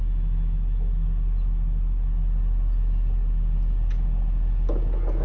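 Steady low hum, with a few light clicks and taps near the end as tooling is handled on a bench press.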